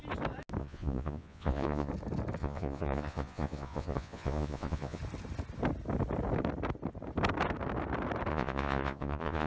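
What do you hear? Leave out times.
Strong wind buffeting the microphone in uneven gusts, a loud rumbling flutter that covers everything else.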